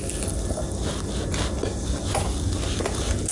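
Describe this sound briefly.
Close-miked biting and chewing of a crisp battered fried snack.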